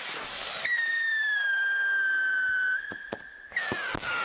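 Whistling firework rockets: a brief rush of hiss at launch, then a loud, shrill whistle that sinks slowly in pitch. Near the end come a few sharp cracks and a second whistle that starts high and falls.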